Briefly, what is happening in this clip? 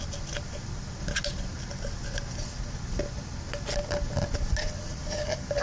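Close-miked fidgety handling of small objects: irregular taps, clicks and scratches, a few of them sharp and loud, with some short squeaky rubs, over a steady background hiss.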